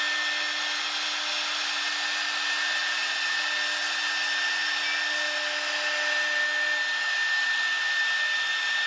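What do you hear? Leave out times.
CNC router spindle running at high speed with a steady high whine while its bit engraves lettering into a wooden board.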